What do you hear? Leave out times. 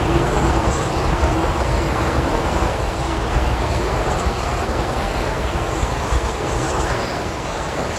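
Outdoor park ambience: a steady low rumble of wind on the microphone.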